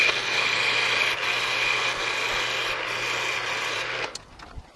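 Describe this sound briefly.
Milling machine spindle turning a boring head as it cuts a bore in a metal block, a steady whine over the noise of the cut. It runs in two stretches.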